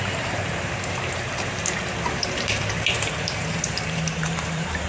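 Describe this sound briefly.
Sweet dough pieces deep-frying in hot oil in a kadai.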